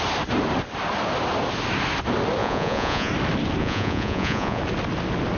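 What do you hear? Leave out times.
Loud, steady rush of wind over the microphone during wingsuit flight: the airflow buffeting the jumper's camera at flying speed, with a couple of brief dips in level.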